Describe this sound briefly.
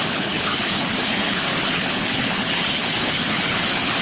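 Freight train rolling steadily past, a continuous noise of steel wagon wheels running on the rails.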